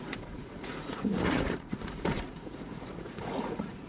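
Handling noise inside a car: rustling and jingling as small objects are handled, loudest in a burst about one and a half seconds in, with a shorter one just after.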